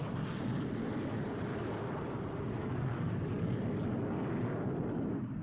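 Aircraft flying past, a loud, steady engine noise that falls away about five seconds in.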